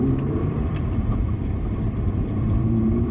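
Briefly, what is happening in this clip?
BMW Z4 coupe's straight-six engine driving along a country road, with heavy tyre and road rumble.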